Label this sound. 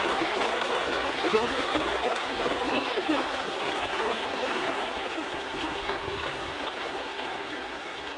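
stream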